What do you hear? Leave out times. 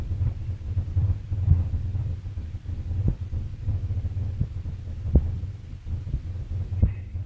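A low steady hum with irregular soft thumps and scattered sharp clicks.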